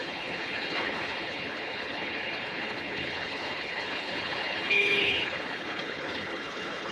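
Steady machinery noise from a concrete pour fed by a boom concrete pump. About four and a half seconds in, a short horn toot lasting about half a second is the loudest sound.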